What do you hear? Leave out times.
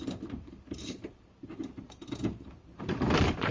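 Plastic engine undertray (splash guard) being worked loose under a car, with clicks and rattles of screws and tools.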